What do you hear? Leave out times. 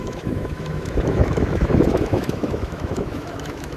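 Wind buffeting the microphone over the low rumble of a moving vehicle.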